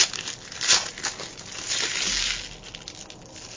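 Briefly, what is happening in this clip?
Foil trading-card pack wrappers crinkling and tearing as packs are ripped open, with cards being handled.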